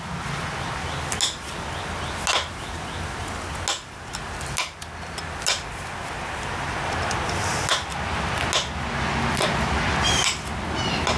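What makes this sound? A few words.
flintknapping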